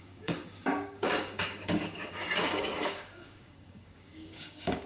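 Clatter of kitchen dishes: a bowl and utensils knocking together, a quick run of sharp knocks in the first three seconds and a single knock near the end.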